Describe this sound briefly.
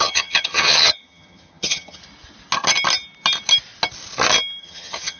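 Small metal trowel scraping moss off concrete roof tiles: a series of short, uneven scraping strokes, the blade clinking and ringing briefly against the tile edges.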